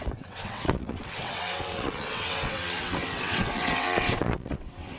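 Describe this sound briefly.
Engine and propeller of a 2.2 m Yak-54 radio-controlled aerobatic model airplane in flight. Its note rises and falls repeatedly as the throttle changes through the manoeuvres.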